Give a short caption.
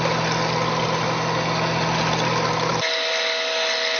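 Electric stand mixer running steadily, its beaters whipping cream, sugar and milk in a steel bowl toward a thick whipped-cream consistency.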